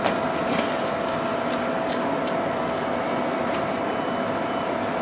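A steady mechanical hum with a constant high whine over a noisy background, and a few faint clicks and knocks.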